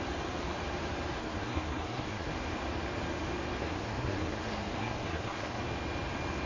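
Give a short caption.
Steady background noise of a large indoor space: an even hiss with a faint constant hum and no distinct events.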